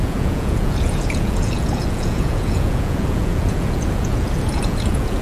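Carbonated beer fizzing: an even, deep rush of liquid noise with scattered faint crackles of bursting bubbles about half a second in and again near the end.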